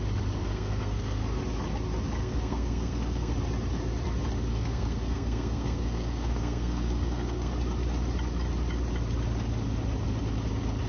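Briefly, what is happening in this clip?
Stationary wheat thresher running steadily, belt-driven by a Massey Ferguson 375 tractor's diesel engine: a constant low engine hum under an even hiss from the threshing drum and blower.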